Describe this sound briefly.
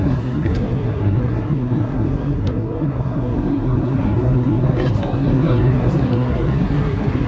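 Steady road and engine noise inside the cabin of a car cruising at highway speed.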